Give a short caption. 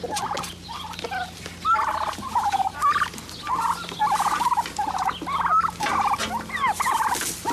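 A flock of domestic turkeys calling, with short calls one after another.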